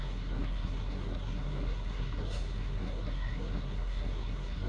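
A steady low mechanical drone, like an engine running, with faint short tones above it.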